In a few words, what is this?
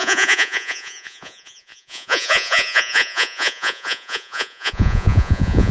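laughter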